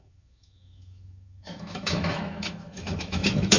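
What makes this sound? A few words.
rustling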